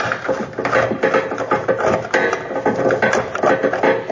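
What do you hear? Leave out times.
A wrench loosening the two nuts on the blower motor's mounting studs of a Suburban RV furnace's metal case, making rapid metallic clicking and scraping.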